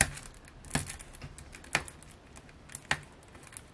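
Fingernails clicking and scratching on the edge of a shrink-wrapped plastic CD jewel case while picking at the cellophane wrap to find its pull tab: four sharp clicks about a second apart, with fainter ticks between them.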